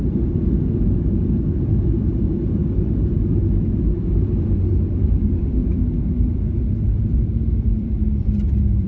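Cabin rumble of a Boeing 737-800 rolling down the runway after touchdown: steady engine and wheel noise, with a low engine tone that falls in pitch over the second half as the jet slows.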